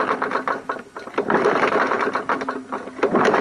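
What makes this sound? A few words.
lawn mower engine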